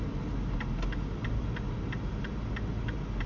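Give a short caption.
Car running, heard from inside the cabin: a steady engine and road rumble.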